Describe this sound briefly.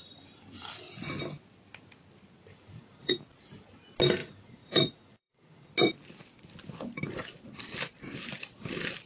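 Ingredients going into a glass bowl with a few sharp knocks and clinks against the glass.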